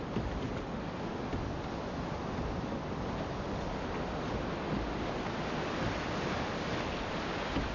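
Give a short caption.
Surf breaking and shallow water washing around the hulls of a sailing kayak, with steady wind noise on the microphone.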